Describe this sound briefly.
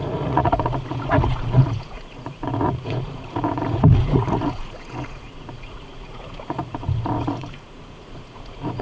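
Canoe paddle strokes: the blade dipping and pulling through the water with irregular splashes and drips. Two thumps stand out.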